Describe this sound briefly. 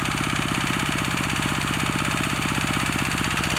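Two-wheel walking tractor's single-cylinder diesel engine running with an even, rapid beat.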